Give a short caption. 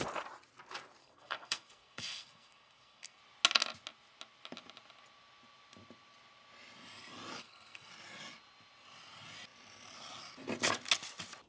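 Paper being handled and cut with a craft knife on a wooden desk: a run of sharp taps and knocks.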